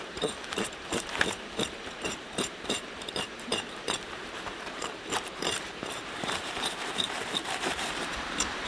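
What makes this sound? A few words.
knife scraping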